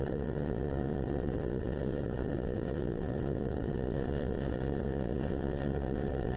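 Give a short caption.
Wind rushing over a GoPro's microphone on a moving Yamaha MT-10 motorcycle, with the bike's inline-four engine running underneath.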